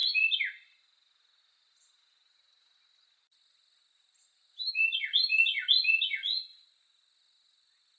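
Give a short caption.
Carolina wren singing.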